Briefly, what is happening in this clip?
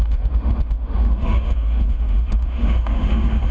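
Wind buffeting the microphone of a handlebar-mounted action camera on a moving mountain bike, a steady heavy rumble, mixed with the knobby tyres rolling over a dirt trail. Occasional clicks and rattles from the bike jolting over bumps.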